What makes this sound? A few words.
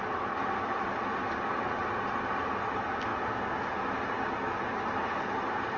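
ambience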